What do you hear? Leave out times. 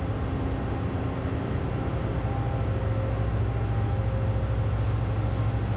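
A John Deere combine's diesel engine running with a steady low rumble.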